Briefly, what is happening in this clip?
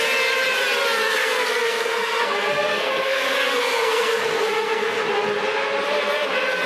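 Several racing motorcycles running at high revs on the circuit, their engine notes overlapping and rising and falling in pitch as they come past.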